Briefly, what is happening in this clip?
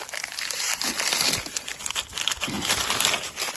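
Close crinkling and crackling of something being handled and crumpled.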